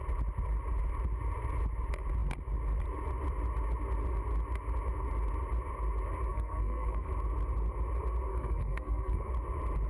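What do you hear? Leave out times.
Motorcycle riding at cruising speed, heard from the rider's GoPro: loud, steady wind rush over the camera mixed with the engine's drone.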